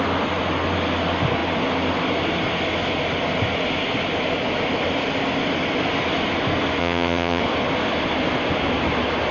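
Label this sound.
steam locomotive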